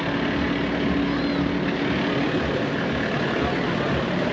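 Steady mechanical drone with a low, unchanging hum, over the murmur of a crowd of people talking.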